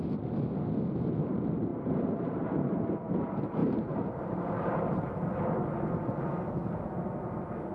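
Boeing 787 airliner's jet engines at climb thrust just after takeoff: a loud, steady roar passing overhead, with a faint steady whine appearing near the end.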